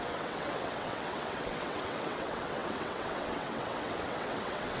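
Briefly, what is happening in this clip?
Fast mountain stream running over boulders in white-water rapids: a steady, full rushing noise.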